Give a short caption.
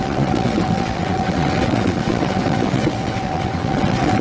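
Argo Parahyangan passenger train passing close by, its wheels clattering over the rail joints, while a level-crossing warning tone sounds steadily.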